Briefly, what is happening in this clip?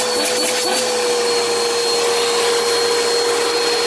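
Bissell PowerForce Helix Turbo upright vacuum cleaner running with a steady motor whine.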